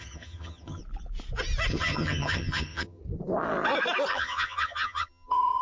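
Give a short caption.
A man yelling underwater, muffled and bubbling, heard through an underwater camera after a low water rumble.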